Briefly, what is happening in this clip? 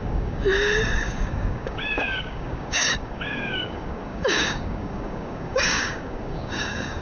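A young woman crying.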